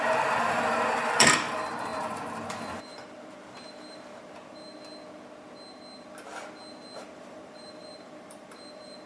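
Lab dynamics cart rolling along an aluminium track with a steady rattling rumble, striking the force sensor with one sharp knock about a second in and rolling on for a moment before stopping. A couple of faint clicks follow later.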